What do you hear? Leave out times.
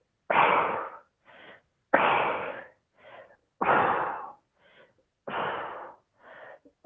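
A woman breathing hard while straining through a side-plank leg-lift exercise.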